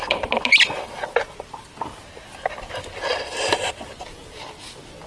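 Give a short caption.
Hands screwing an oil filter onto its mount under a car engine.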